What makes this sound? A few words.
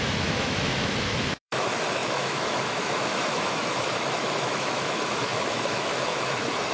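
waterfall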